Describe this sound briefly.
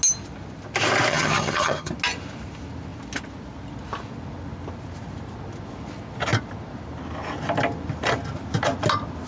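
Cordless impact wrench on an 18 mm swivel socket and extension running in three short bursts, backing out the large through-bolt of a Jeep Grand Cherokee transmission mount. Sharp metal clicks and clinks follow later, from hand tools and the socket being handled.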